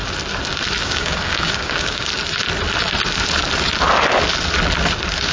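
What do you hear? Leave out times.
Rushing, crackling flight noise from an FPV quadcopter, with its motors and wind on the onboard camera's microphone.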